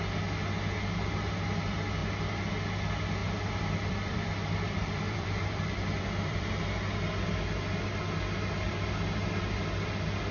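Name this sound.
extractor fan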